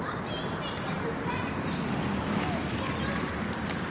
Contención Island Day 75 outer northeast - Walking to the sounds of Contención Island Day 75 Saturday March 20th
The Poplars Roseworth Avenue The Grove Moor Road North St Nicholas Avenue Rectory Grove
The street footballers bounce and shout
helicopter drones
below a single con-trail
The beech hedge glows
burnished copper
a mother and son run laps